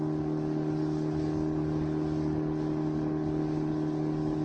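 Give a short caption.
Outboard motor of a rigid inflatable boat running at a steady cruising speed, holding one even pitch, over the rush of water and wind past the hull.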